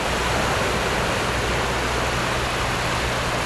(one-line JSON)
{"title": "頭城鎮外澳里, Yilan County - In the beach", "date": "2014-07-29 15:05:00", "description": "In the beach, There are boats on the distant sea, Hot weather, sound of the waves\nZoom H6 MS+ Rode NT4", "latitude": "24.89", "longitude": "121.85", "timezone": "Asia/Taipei"}